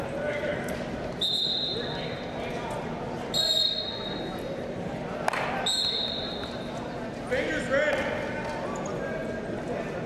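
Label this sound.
whistle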